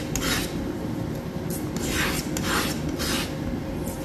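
Metal palette knife scraping and scooping thick sculpture paste on a palette, about five short scrapes.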